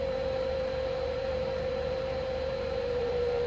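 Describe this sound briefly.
Protima rug centrifuge spinning a washed rug to wring it out: a loud, steady machine hum with a constant whine, while the extracted water rushes out of its drain hose.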